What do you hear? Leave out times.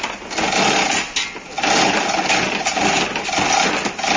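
Workshop metalwork: sharp hammer knocks on metal at irregular intervals.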